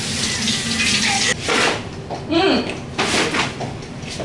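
Water poured from a mug into a bowl of cake batter, splashing and trickling, stopping after about a second and a half; a short voice sound follows.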